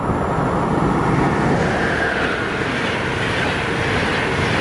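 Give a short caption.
An SBB double-deck intercity train passes through the station without stopping, its wheels running loudly on the rails.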